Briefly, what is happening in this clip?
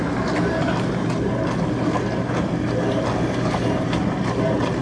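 Haier HDC1804TW portable dishwasher running in its wash cycle: a steady pump hum with water spraying inside the tub.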